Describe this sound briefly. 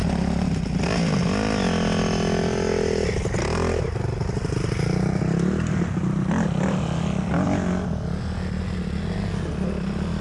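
Kawasaki KX dirt bike engine running and being revved, its pitch rising and falling again and again with the throttle.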